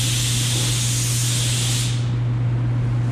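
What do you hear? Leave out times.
Gravity-feed air spray gun hissing in passes as epoxy primer is sprayed onto a sheet-metal tractor hood.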